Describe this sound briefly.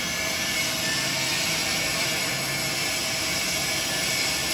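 Steady mixed din of metalworking machines running, lathes and a grinder, a constant whine over a high hiss with no breaks.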